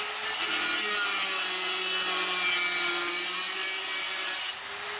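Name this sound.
tile cutter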